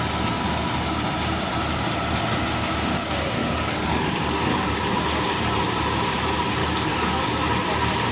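Tractor-powered wheat thresher running at steady speed: the tractor's diesel engine pulses low under load while the thresher gives a steady whine, over a continuous hiss of straw and grain going through the machine.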